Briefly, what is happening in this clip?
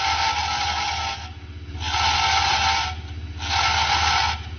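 Small benchtop wood lathe running with a steady low motor hum while a hand-held turning tool cuts a spinning wooden pen blank, making a continuous hissing scrape.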